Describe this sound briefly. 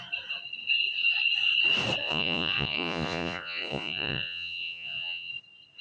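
Garbled mix of audio from many videos playing on top of one another.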